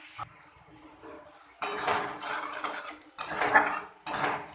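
Metal spatula scraping and stirring against an aluminium kadai as chopped onions fry in hot oil: a quiet start, then several scraping strokes from about two seconds in.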